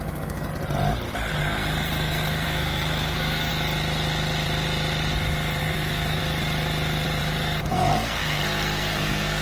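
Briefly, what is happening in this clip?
Small XG 950 portable generator's two-stroke engine running steadily just after being started, its note wavering and picking up again briefly a few times.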